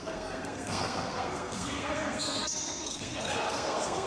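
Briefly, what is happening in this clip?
A basketball bouncing on the gym floor as players dribble during live play, with players' voices calling out indistinctly, echoing in a large sports hall.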